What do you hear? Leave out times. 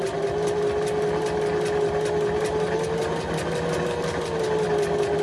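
Electric sewing machine stitching a curved seam, run slowly for the curve: a steady motor hum under the rapid, even tick of the needle.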